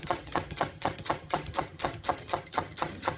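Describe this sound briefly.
Chef's knife chopping cabbage into fine chiffonade shreds on a plastic cutting board.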